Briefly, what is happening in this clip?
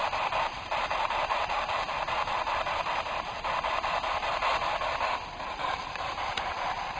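Radio static from a spirit box sweeping through stations: a steady hiss with a fast, even flutter.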